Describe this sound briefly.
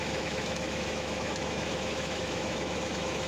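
Massey Ferguson 240 tractor's three-cylinder diesel running steadily at low revs, driving a tubewell pump through a shaft, easily and under no strain.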